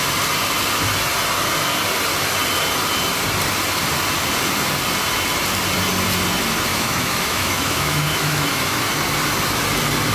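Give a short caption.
Steady rushing air noise from a running blower, even throughout.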